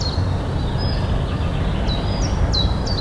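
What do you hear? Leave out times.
Forest songbirds singing.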